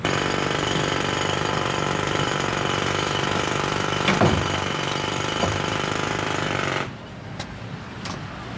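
A power tool rattling loudly and steadily, jackhammer-like, which starts abruptly just after the start and cuts off suddenly about six and a half seconds in. A single sharp knock sounds about halfway through. After the rattle stops, quieter background remains with a few light clicks.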